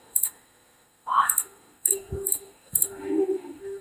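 Computer mouse button clicking: about five quiet, sharp clicks at irregular intervals.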